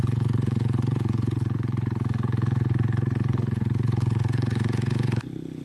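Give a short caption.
Motorcycle engine running steadily while riding, close and loud.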